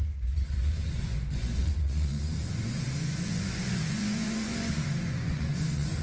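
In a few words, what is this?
car engine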